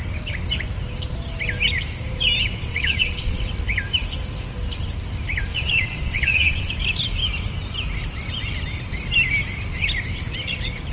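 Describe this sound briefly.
Outdoor nature ambience: insects chirping in a fast, even pulse, with many short, sweeping chirping calls over a low rumble.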